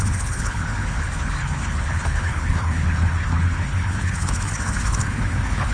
Hönower Siedlung, Hoppegarten, Germany - Grasshoppers in Hönow
Recorded on the 16th of July, whilst taking a walk around the area of Hönow - I was testing the micbooster microphones, this is an unedited recording of the crickets. It was a warm day, a bit of wind but it didn't really effect the microphones. The sound at the end is of someone about to sneeze.